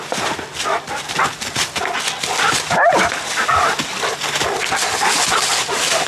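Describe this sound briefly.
German shepherds barking and yelping while leaping for a toy.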